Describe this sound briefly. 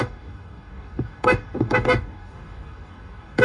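Horns of several different Kia cars sounded by hand one after another: a series of short pitched honks, some single, some in quick pairs.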